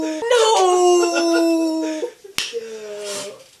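A man's long, drawn-out howl of dismay at a wrong guess, sliding slowly down in pitch. It comes twice in a row, then a sharp click and a shorter, quieter falling cry.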